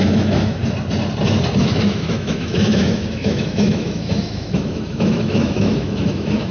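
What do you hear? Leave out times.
A vehicle running, with a steady low hum under continuous rattling and clatter.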